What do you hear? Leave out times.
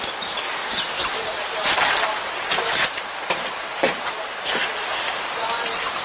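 Small birds chirping in outdoor ambience, broken by several sharp clicks or knocks.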